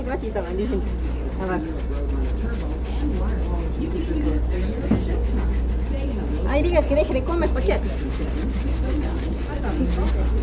New York, Times Square, shoe cleaning
New York, NY, USA, 9 September 2010, 11:56